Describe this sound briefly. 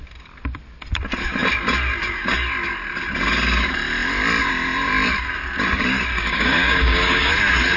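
2005 Honda CR250R's single-cylinder two-stroke engine, muffled through a GoPro case.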